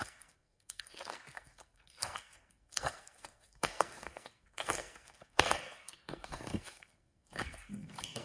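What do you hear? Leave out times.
Hands kneading, pressing and stretching glossy slime studded with beads in a glass dish: irregular sticky crackles, pops and tearing sounds.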